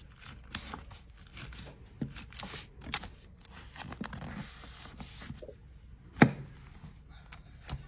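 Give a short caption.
Paper rustling, sliding and crinkling as loose sheets of ephemera are handled and laid into a paper journal, broken by irregular sharp taps and knocks on the desk.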